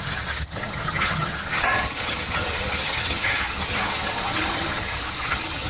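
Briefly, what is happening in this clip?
Raw potato pieces sizzling steadily in hot mustard oil in a steel kadhai. A flat steel spatula stirs them and makes a few brief scrapes and clicks against the pan.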